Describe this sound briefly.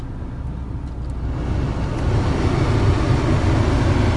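BMW 320i heard from inside the cabin with its engine running.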